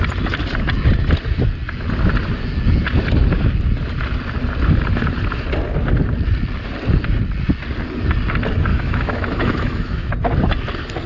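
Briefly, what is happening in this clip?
Mountain bike ridden fast down a rough dirt singletrack: tyres rolling over dirt and loose stones, with constant clattering and knocking from the bike and wind buffeting the microphone.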